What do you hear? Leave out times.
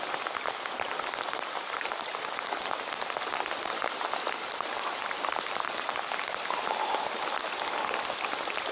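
Heavy rain falling on a lake's surface: a steady hiss with many sharp taps of drops landing close by.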